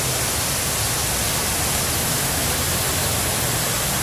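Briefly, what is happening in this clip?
Water spilling down a river weir's concrete spillway at low dry-season flow: a steady rushing noise with a deep rumble underneath.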